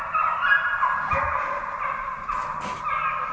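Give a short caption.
A pack of deer hounds baying in chorus, many voices overlapping without a break: the dogs giving mouth as they run a deer during the drive.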